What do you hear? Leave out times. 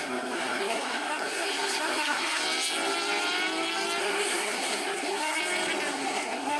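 A pack of several 600 cc supersport racing motorcycles passing at racing speed. Their high-revving engine notes overlap, each rising and falling in pitch as the bikes drive through the corner.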